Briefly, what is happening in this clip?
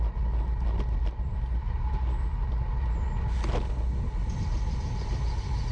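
Wind rumbling on the microphone of a camera mounted on a moving bicycle, with frequent knocks and rattles as the bike rolls over bumps in the pavement, and a faint steady tone underneath.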